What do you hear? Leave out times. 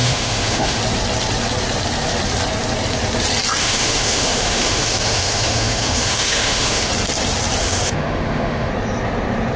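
Ground meat (giniling) frying in a nonstick pan, sizzling as a plastic spatula stirs and scrapes it, with a few sharp clicks of the spatula against the pan.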